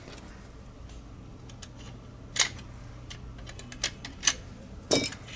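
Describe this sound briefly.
Irregular small clicks and clinks of a screwdriver and plastic parts as the shell of a Logitech G Pro X Superlight mouse is taken apart.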